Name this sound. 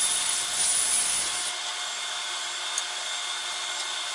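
bandsaw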